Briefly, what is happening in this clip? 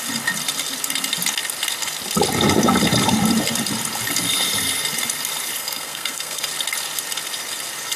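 Scuba diver's exhaled bubbles from the regulator, heard underwater.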